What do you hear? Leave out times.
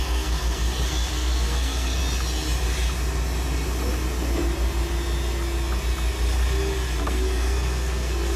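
Steady low vehicle rumble, with a wavering hum through most of it and a few faint clicks and knocks from hand tools loosening bolts behind a truck's dashboard.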